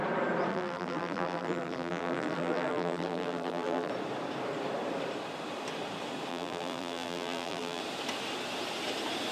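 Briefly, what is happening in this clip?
LMS Royal Scot class 4-6-0 steam locomotive 46100 and its coaches rolling into a station to stop.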